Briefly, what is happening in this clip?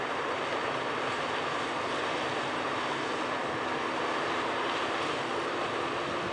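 John Deere S680 combine harvesting corn: engine and threshing machinery running with a steady drone and a steady high whine, slowly getting a little louder.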